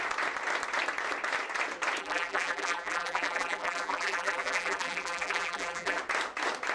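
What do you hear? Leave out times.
Audience applauding, a dense, steady run of handclaps throughout.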